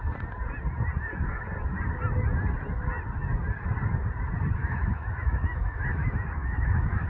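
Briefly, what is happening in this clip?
A large flock of snow geese flying overhead, many birds calling at once in a dense, continuous, high-pitched honking chatter over a low rumble.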